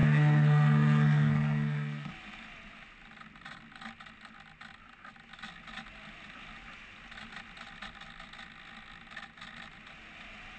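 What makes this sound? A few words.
model aircraft motor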